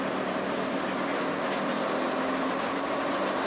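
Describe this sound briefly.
Interior of an AEC Regal IV RF-class bus on the move: its underfloor diesel engine runs steadily under the road and body noise.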